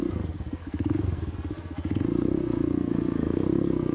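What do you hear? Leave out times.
Honda CRF150L dirt bike's single-cylinder four-stroke engine running on an off-road trail ride, its pitch rising and falling with the throttle.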